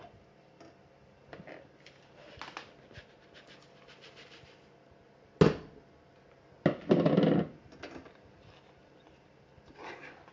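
A seed-and-peanut mix going into a saucepan of sticky caramel: quiet scrapes of a plastic spatula against the pot, a sharp knock about five and a half seconds in, then a brief rustling pour or scrape a second or so later.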